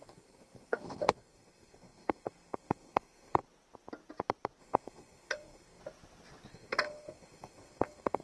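Metal outboard housing parts knocking and clinking as the midsection is worked onto the lower unit. There is one loud knock about a second in, then scattered light, sharp clicks, some with a brief ring.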